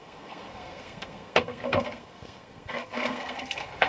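Sharp knocks and a rubbing rattle as a glass wine bottle is handled at its neck and set down on a wooden counter, with knocks about one and a half seconds in and again near the end.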